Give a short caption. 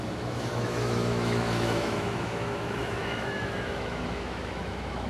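City street traffic, with a motor vehicle passing close.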